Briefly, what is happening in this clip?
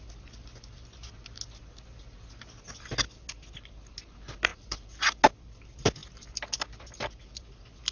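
Hand assembly of an RC truck kit chassis: irregular light clicks and clinks of small screws, a screwdriver and the chassis frame rail being handled and driven together.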